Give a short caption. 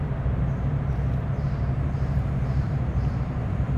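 Steady low hum of a kitchen ventilation system, running evenly.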